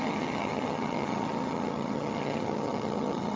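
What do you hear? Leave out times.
Kintetsu limited-express electric train humming steadily while standing at the platform.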